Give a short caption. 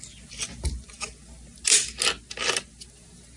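Cap of a plastic bottle of carbonated soda being twisted open.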